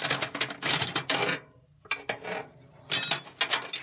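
A steel spanner clinking and clicking against a nut on a Jiangdong diesel engine as the nut is worked loose, in three quick bursts. The fitting is being loosened to bleed the fuel system after the engine ran out of diesel.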